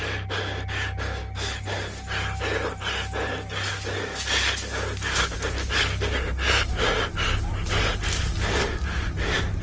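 A person panting and gasping hard in quick, rhythmic breaths over a steady low hum.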